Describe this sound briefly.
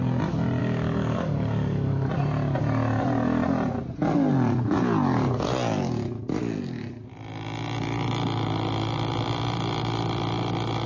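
Motorcycles drag racing: a pair of bikes accelerates hard down the strip, climbing in pitch, and fades away.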